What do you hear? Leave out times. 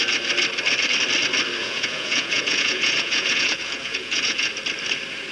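Office machines clattering.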